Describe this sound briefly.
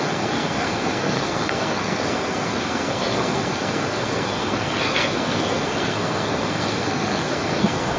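Steady outdoor background noise with no clear source standing out, broken only by a few faint short high chirps or ticks.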